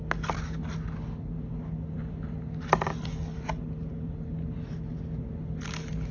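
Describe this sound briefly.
Stiff kraft-paper pages of a handmade mixed-media art journal being turned by hand.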